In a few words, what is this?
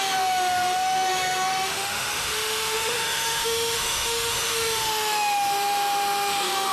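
router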